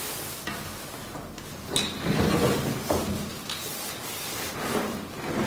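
MIG welding hose package dragged and shifted across a wooden workbench: irregular rubbing and scraping that swells and fades several times, with a few light knocks.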